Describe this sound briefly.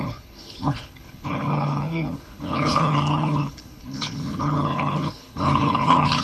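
Pit bulls play-wrestling and growling.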